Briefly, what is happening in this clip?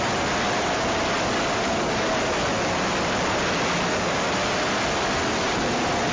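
Cinequeen FPV quadcopter's motors and propellers whining steadily, the pitch wavering up and down, over a loud rush of wind on the onboard camera's microphone.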